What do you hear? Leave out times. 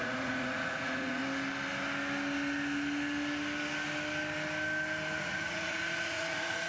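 BMW 335i's twin-turbo inline-six running on a chassis dyno.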